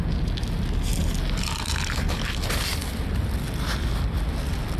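Cats crunching dry kibble: irregular crisp crunches, several to the second, over a steady low rumble.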